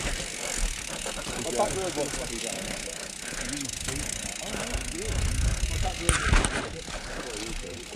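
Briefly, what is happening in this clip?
Trek Remedy 8 mountain bike rolling along a dirt trail, heard from a helmet-mounted camera as a steady rush of tyre and wind noise.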